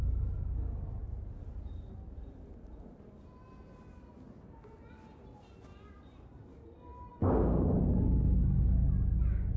Soundscapes > Urban
Hie Shrine,Shichi-Go-San,Tsuri Taiko (Noise Filtered)
Late November of 2024, the visit of Hie Shrine in Tokyo. It's a great time cuz I saw the shrine hold the Shichi-go-san and a Japanese wedding at the same time. The recording carried a lot children sound, so this is the version of filtering of background, focusing the Taiki.
temple, field-recording, asia, cinematic, tokyo, ambient, background-sound, ambiance, background, oriental, soundscape, japan, drum, traditional, cityscape, shrine, ambience, taiko